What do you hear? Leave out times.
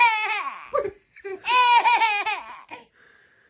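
Toddler girl laughing hard in high-pitched bouts: two long runs of laughter, a short pause.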